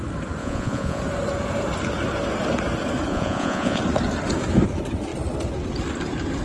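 Miniature-railway train, a small diesel-outline locomotive hauling riders on sit-astride cars, running past close by: a steady rumble of wheels on rail with a faint whine from the locomotive, growing louder as it passes and clicking over the rail joints, with a sharp knock about four seconds in. Wind rumbles on the microphone.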